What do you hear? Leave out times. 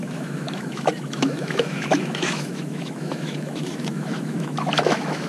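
A hooked jack crevalle thrashing at the water's surface: short, irregular splashes over a steady background hiss.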